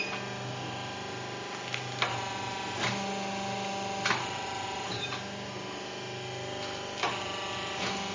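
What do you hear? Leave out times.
Automatic paper plate making machine running.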